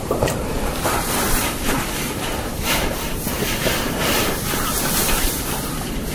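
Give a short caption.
Dry hay rustling and crackling as a hand pulls compressed flakes apart in a barrel feeder, with many small irregular crackles.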